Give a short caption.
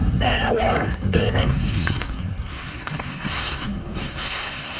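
Ski edges scraping across packed snow in repeated hissing sweeps as slalom racers turn past the gates, with wind rumbling on the microphone. Voices speak at times.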